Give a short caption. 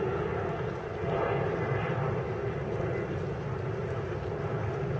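Boeing 787-8's twin turbofan engines at takeoff power as the jet climbs away: a loud, steady jet rumble with a slight whine, slowly fading as the aircraft recedes.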